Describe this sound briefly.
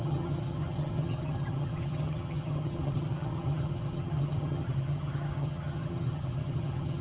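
Crows cawing.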